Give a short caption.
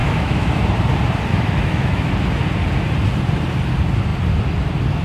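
Steady low rumble of wind buffeting the microphone.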